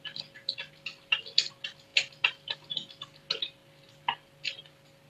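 Young otter chewing a raw catfish, teeth crunching through the fish's head in a quick, irregular run of sharp clicks and crackles.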